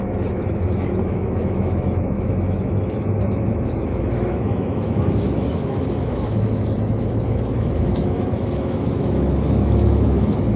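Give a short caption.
Interior noise of a NefAZ-5299 city bus on the move: steady engine running and road noise.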